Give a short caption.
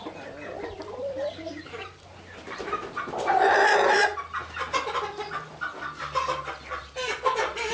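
A flock of young chickens clucking and calling.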